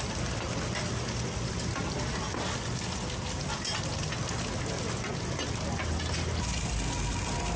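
Pan-fried dumplings sizzling in oil on a large round flat griddle, with a steady hiss and many sharp clicks and scrapes of a metal spatula on the pan as the dumplings are lifted.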